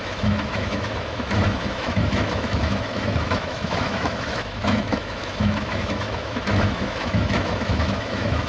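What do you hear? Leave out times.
Heavy diesel earthmoving machinery running with a low steady drone.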